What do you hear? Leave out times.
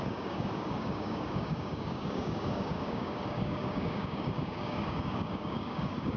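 Airbus A321 jet engines on final approach and through the landing roll: a steady roar.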